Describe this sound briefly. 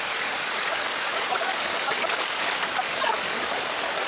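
Valley stream running, a steady rush of water.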